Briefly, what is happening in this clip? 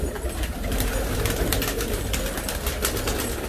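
A flock of Pakistani high-flyer pigeons cooing continuously, with scattered sharp clicks and flutters.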